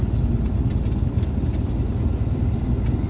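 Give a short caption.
Single-engine light aircraft's engine and propeller running steadily at taxi power, heard from inside the cockpit.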